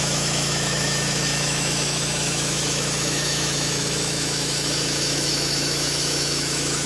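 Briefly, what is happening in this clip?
Norwood portable bandsaw sawmill cutting through a beech log: its gas engine running steadily under load beneath the hiss of the band blade in the wood.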